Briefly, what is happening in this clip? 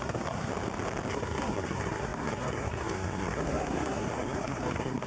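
DJI Phantom quadcopter's motors and propellers heard from its onboard camera: a loud, even rushing noise of propeller wash as it lifts off and climbs.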